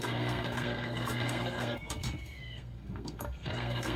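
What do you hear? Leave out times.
Electric sewing machine stitching slowly along a curve in two short runs.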